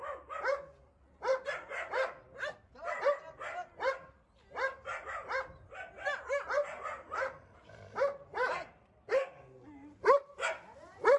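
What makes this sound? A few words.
dog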